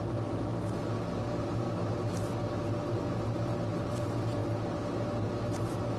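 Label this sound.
machine hum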